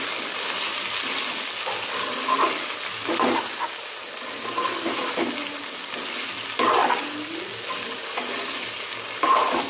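Goose meat and potatoes frying in masala without water in a stainless steel kadai, giving a steady sizzle. A metal spatula stirs the pan, scraping and knocking sharply against the steel about three times.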